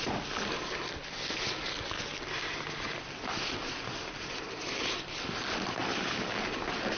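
Fabric rustling with scattered small clicks and knocks as a cloth cover is stretched by hand over a kayak's cockpit rim, a little louder near the end.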